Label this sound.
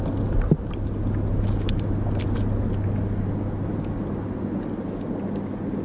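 boat engine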